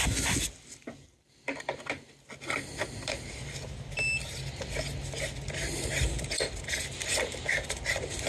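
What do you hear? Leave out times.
Handling noise from the hydrogen leak detector's probe wand and rod: scattered clicks, taps and light scrapes.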